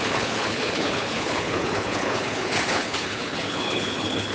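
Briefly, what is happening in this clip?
Double-stack container freight train rolling past on a curve: the steady rumble and clatter of its well cars' wheels on the rails.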